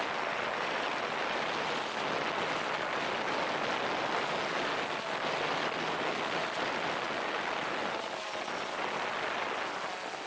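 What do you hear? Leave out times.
DJI Phantom 4 quadcopter's motors and propellers whirring in flight, picked up close by a camera mounted under the drone.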